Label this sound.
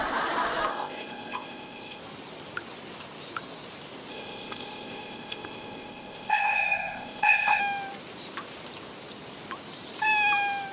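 cat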